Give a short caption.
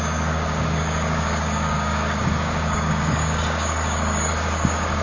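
John Deere 690B excavator's six-cylinder diesel engine running steadily, with a few short clicks and knocks.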